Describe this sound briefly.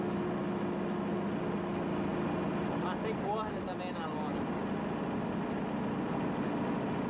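Six-cylinder diesel engine of a Mercedes-Benz 1113 truck running at road speed, heard from inside the cab.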